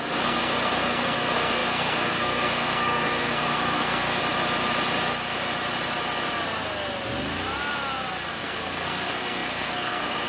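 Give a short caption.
A Generac-built standby generator's twin-cylinder engine running steadily, its speed dipping and recovering a few times as the governor servo linkage is adjusted by hand.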